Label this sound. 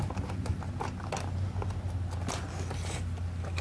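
kitten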